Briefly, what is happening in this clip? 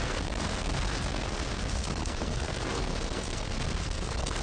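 Earthquake shaking sound: a loud, unbroken deep rumble with crackling and rattling over it.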